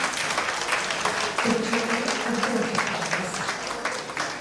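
Audience applauding with fast, dense clapping. A voice calls out over it about one and a half seconds in, for roughly a second.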